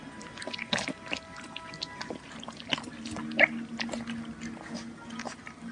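Cocker spaniel puppies lapping milky food from a steel bowl: faint, irregular wet licking clicks, with a short squeak about three seconds in.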